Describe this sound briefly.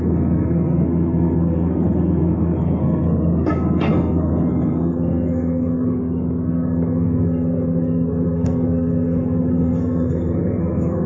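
Steady mechanical hum with a low drone.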